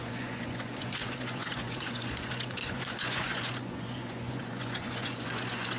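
Wooden toy train cars rolling along wooden track, their wheels clicking and rattling faintly and irregularly over the track joints and switch.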